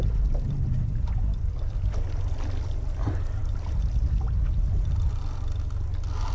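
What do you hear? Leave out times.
Steady low rumble of wind buffeting the microphone on an open boat, with faint water sounds around the hull.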